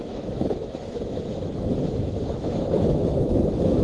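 A snowboard sliding and scraping over packed snow, with wind rushing over the action-camera microphone. The noise is steady and grows louder over the second half.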